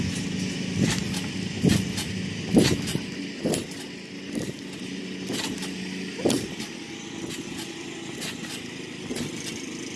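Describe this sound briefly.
Bare feet landing on a trampoline mat, heard through the mat as irregular thuds, over a steady hum of an engine-like drone underneath.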